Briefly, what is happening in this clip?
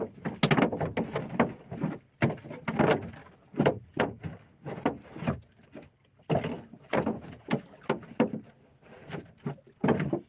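Irregular knocks, thuds and rattles as folding net crab traps are hauled up and knocked against the side of a small open boat, one after another, often several in quick succession.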